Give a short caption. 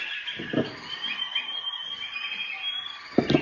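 Canaries chirping and twittering in a steady stream of short high calls.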